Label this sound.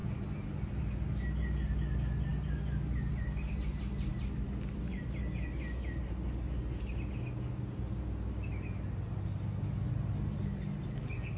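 birds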